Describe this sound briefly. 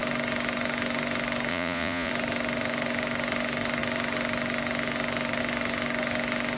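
Film projector running: a steady mechanical clatter with a constant hum that never changes, even across a cut in the picture.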